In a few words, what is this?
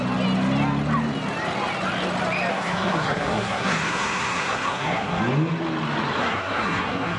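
truck engine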